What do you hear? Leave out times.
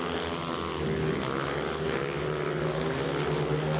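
Pack of 500 cc single-cylinder speedway motorcycles racing, their engines droning together with the pitch rising and falling over and over.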